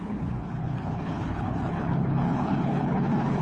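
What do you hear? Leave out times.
A 16 m high-speed passenger boat's engines running with water rushing along the hull.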